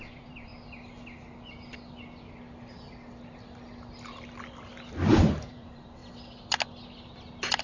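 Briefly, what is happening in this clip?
Small birds chirping rapidly and continuously in the background.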